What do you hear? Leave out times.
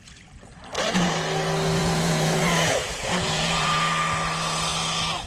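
ProBoat SonicWake 36-inch RC boat's brushless motor and 3-blade 40 mm prop under power.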